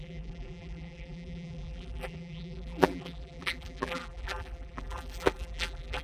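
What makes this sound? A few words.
tennis racket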